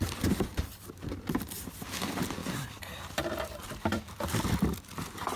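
Clear plastic wrapping crinkling and a cardboard box rustling and knocking, with scattered irregular thumps, as a bagged chainsaw is lifted out of its box; the handling noise stops shortly before the end.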